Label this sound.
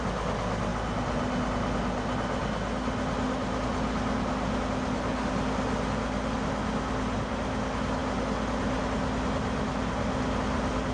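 diesel engine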